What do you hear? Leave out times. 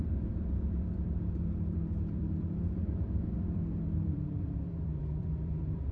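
Cabin sound of a 2001 Orion V diesel bus, its Detroit Diesel Series 50 EGR engine and Allison automatic transmission running.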